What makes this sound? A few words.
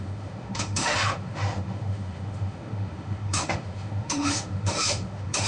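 spatula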